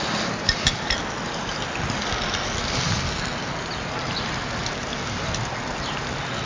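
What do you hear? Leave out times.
Boiled dumplings searing in a hot pan, a faint steady sizzle.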